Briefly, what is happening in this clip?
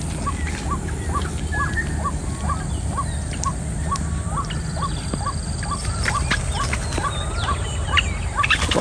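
White-breasted waterhen (ruak-ruak) calling.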